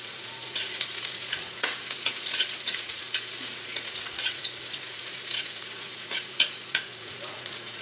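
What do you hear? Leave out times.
Chopped garlic, onion and ginger sizzling in an aluminium wok, with a metal ladle scraping and clinking against the pan as it is stirred, over a steady low hum.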